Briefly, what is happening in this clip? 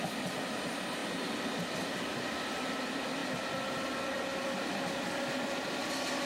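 Passenger train running along the track, heard from on board.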